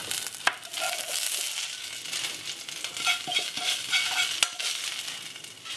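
Hot fat sizzling in a frying pan while burned bits of seasoning are scraped out of it, with two sharp metal clinks.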